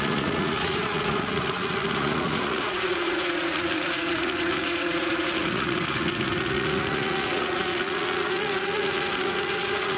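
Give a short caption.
Hexacopter's electric motors and propellers whining steadily, heard from the camera mounted on the craft.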